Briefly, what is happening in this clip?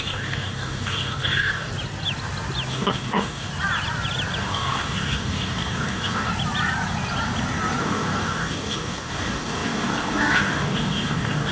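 A large brood of ducklings peeping without pause, many high, rapid cheeps overlapping.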